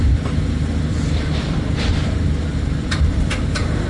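An engine running steadily with a low hum, with several short sharp knocks and clanks of equipment being handled during the dismantling of a fairground ride.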